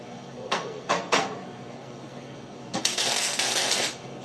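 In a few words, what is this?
welder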